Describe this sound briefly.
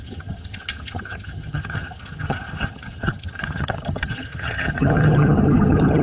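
Underwater sound of a scuba diver breathing.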